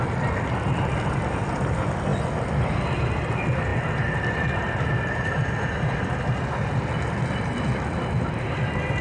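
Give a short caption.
New York City Subway R142-series train running on rails: a steady low rumble of wheels on track, with a faint high whine that swells and fades a few times.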